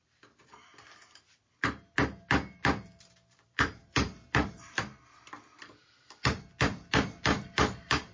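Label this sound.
screwdriver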